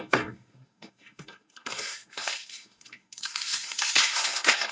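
Cardboard trading-card box being handled and opened, with scattered rustles and light clicks. About three seconds in, a foil card-pack wrapper is crinkled and torn open for about a second and a half.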